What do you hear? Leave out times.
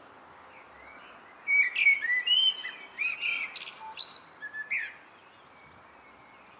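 Male common blackbird singing.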